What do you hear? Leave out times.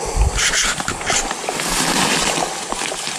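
Rustling of bankside grass and plants being pushed and handled, in a few short bursts with some light clicks.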